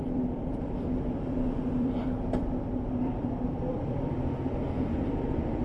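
Engines running with a steady low drone and a constant hum, with one faint click about midway.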